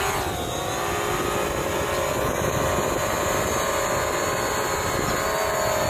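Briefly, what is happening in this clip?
DJI Mavic Pro quadcopter flying on its original 8330 quick-release folding propellers, a propeller whine of several steady tones over a low hum.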